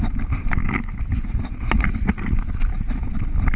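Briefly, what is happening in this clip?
Mountain bike riding fast over a dirt singletrack: a steady rumble of tyres and rushing air, broken by frequent sharp clacks and rattles as the bike jolts over bumps.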